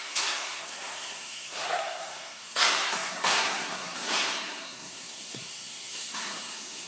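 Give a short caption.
Hammer blows on sheet steel: about a dozen irregularly spaced strikes, each with a ringing tail.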